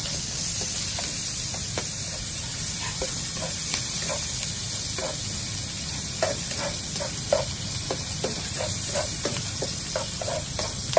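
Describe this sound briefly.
Crushed shallots and garlic sizzling in hot oil in a nonstick wok, with a steady hiss.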